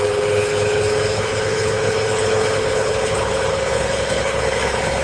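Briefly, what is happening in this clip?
Electric stand mixer running steadily, its dough hook kneading a thick flour-and-water dough in a stainless steel bowl: a steady motor whine over a low hum.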